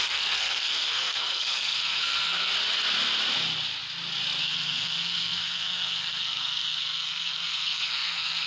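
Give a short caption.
Engines of a tractor and motor-rickshaws running steadily on a muddy road, with a rattling clatter.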